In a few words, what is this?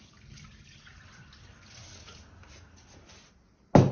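pouring water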